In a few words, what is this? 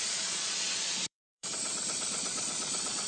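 steam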